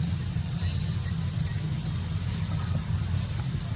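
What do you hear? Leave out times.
Steady high-pitched insect chorus (crickets or cicadas) ringing on one tone, over a steady low rumble.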